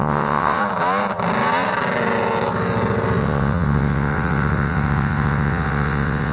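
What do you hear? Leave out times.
Snowmobile engine running steadily close by.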